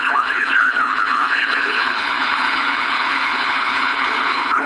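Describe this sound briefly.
Ranger RCI-2985DX ten-meter radio's speaker playing a steady hiss of band noise, with garbled, mistuned voices coming through in stretches and warbling up and down in pitch as the frequency and clarifier knobs are turned.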